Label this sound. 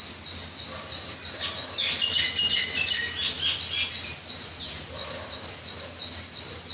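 bird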